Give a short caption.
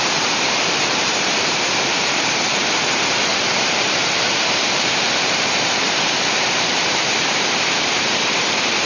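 Waterfall and water rushing down bare rock slabs, a steady, unbroken rush of falling and sliding water.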